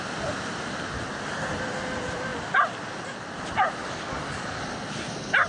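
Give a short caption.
Small white spitz-type dog barking at the incoming waves.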